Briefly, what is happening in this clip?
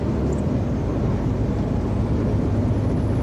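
Truck's engine running steadily at cruising speed, with tyre noise on a wet motorway, heard from inside the cab.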